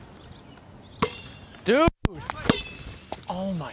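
A single sharp knock with a short ring after it about a second in, followed by short shouted vocal exclamations that are briefly cut off by a moment of total silence midway.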